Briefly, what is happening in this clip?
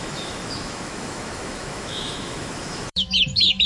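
Small birds chirping on and off.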